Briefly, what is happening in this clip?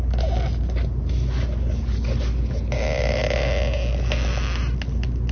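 Hardened epoxy scraping and creaking against the inside of a plastic mixing cup as a wooden stir stick pries it loose.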